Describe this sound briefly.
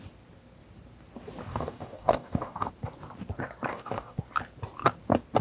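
Close-up eating sounds: chewing and smacking on a soft cream tiramisu with Oreo cookie pieces, with a few light crunches and the clicks of a plastic spoon scooping from a plastic bowl. The sounds come in quick, irregular clicks.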